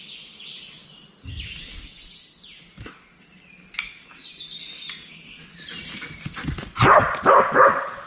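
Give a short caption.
Woodland birds chirping and singing faintly.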